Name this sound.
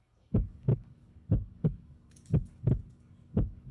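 thumps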